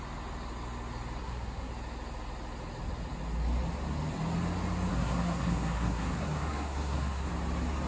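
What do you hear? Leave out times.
Chiltern Railways Class 165 diesel multiple unit standing at the platform, its underfloor diesel engines idling with a steady low drone.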